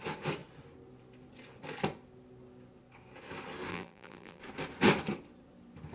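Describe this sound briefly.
Irregular knocks, taps and rustles of a cardboard box being handled, tipped and opened.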